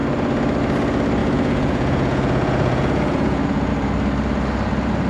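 Steady low machine hum with several held tones, a few of which shift in pitch about halfway through.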